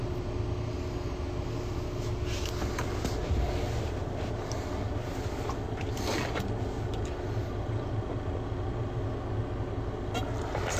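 Steady low rumble of a car heard from inside the cabin, with a faint steady hum above it. A few brief knocks and rustles come near the end.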